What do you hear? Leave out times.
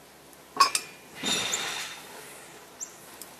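Metal tongs clinking and scraping against a mess tin and its lid as the lid is lifted off the pot on the coals.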